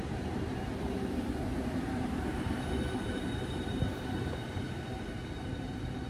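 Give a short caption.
Class 395 Javelin electric multiple unit running slowly into a station platform.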